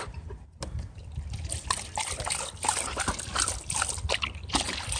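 Dog drinking from a water fountain, lapping and splashing water in a quick, irregular run of wet laps.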